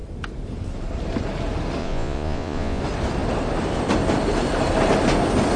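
A low rumble that grows steadily louder, with a few faint clicks through it.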